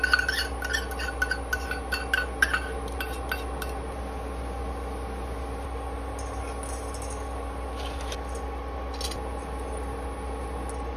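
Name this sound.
spoon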